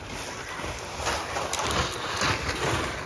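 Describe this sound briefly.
Crunching and scraping in snow: footsteps and a loaded plastic sled dragged over the snow, uneven and rising and falling in loudness, with a few sharp clicks.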